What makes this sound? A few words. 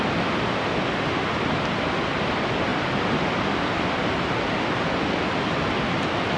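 running water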